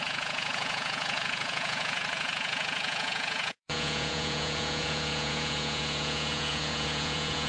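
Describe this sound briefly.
A vehicle engine running steadily.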